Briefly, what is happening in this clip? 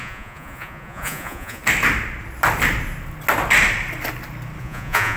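Footsteps on broken brick rubble and bare concrete, at an uneven walking pace. Each step is a sharp knock with a short ringing echo off the bare walls.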